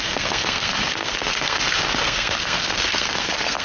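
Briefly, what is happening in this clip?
Light rain falling on an umbrella and the surrounding pavement.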